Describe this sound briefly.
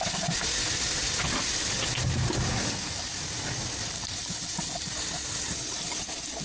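Diced potatoes sizzling as they fry in hot oil in a stone-coated frying pan, with occasional sharp clicks.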